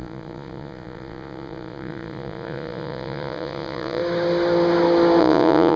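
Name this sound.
vehicle engine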